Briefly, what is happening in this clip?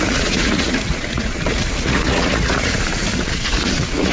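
Mountain bike rattling down a rocky, leaf-covered trail: a dense, continuous clatter of quick knocks and clicks from the bike going over rock and roots, over a steady low rush of wind on the microphone.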